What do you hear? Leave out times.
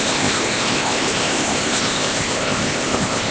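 A swollen, muddy mountain river rushing over rocks.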